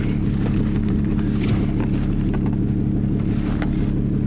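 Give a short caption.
Lotus Evora GT's supercharged V6 idling steadily while it warms up from a cold start.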